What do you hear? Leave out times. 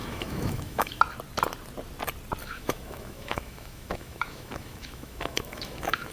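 Close-miked chewing and mouth sounds while eating.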